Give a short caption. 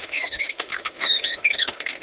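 Fast-forwarded audio: a child's voice sped up into high, chipmunk-like squeaks, mixed with rapid clicks of cardboard boxes being handled, over a steady low hum.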